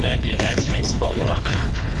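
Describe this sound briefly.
Wind buffeting the microphone.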